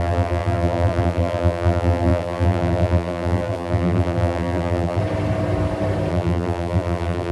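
Bathroom extractor fan running with a steady hum.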